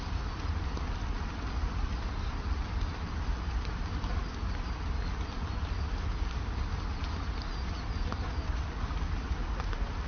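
Rain and wet-road noise heard from inside a moving car: an even hiss with scattered sharp ticks of drops, over a steady low rumble.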